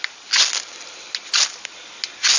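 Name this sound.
ferro rod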